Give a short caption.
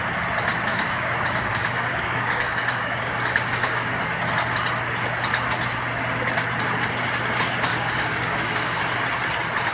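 Model freight train's wagons rolling steadily along the track, an even rushing wheel noise with a low steady hum under it.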